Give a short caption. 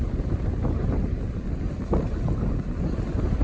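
Strong wind buffeting the microphone, a continuous low rumble.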